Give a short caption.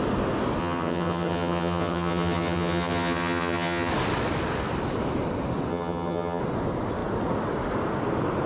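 Ocean surf washing and rushing around the legs in the shallows, with wind buffeting the microphone.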